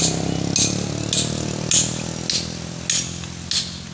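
Steady blows of a hand hammer on steel while splitting stone by hand. Each blow is a sharp, ringing metallic clink, coming about every 0.6 seconds, eight times.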